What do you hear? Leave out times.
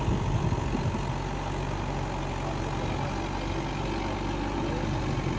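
Mahindra Yuvo Tech+ 585 tractor's four-cylinder diesel engine running steadily under load, pulling a rotavator through flooded paddy mud.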